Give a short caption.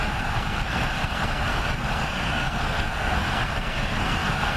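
Helicopter in flight: steady, loud engine and rotor noise that holds an even level and pitch throughout.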